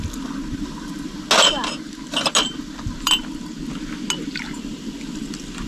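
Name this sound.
glasses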